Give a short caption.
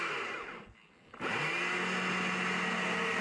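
Gas chainsaw running at full throttle as it cuts into a wood carving log.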